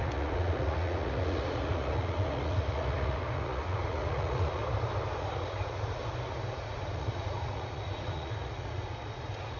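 Airbus A320-200's twin jet engines running at low thrust as it lines up on the runway: a steady rumble with a faint high whine, slowly fading.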